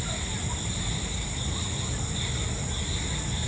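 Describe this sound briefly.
Steady chorus of insects trilling at several high pitches, over a low, even rumble.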